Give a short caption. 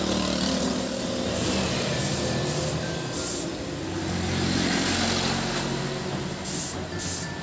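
Road traffic passing close by.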